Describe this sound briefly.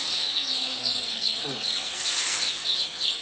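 A large flock of young joper chicks peeping continuously: many overlapping, rapid high-pitched cheeps.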